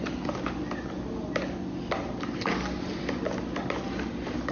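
Plastic spoons stirring slime in plastic mixing bowls: faint, scattered clicks and taps over a low steady hum.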